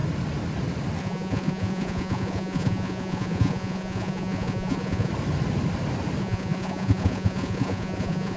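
A river flowing fairly strongly: a steady, even rushing of water, fullest in the low range.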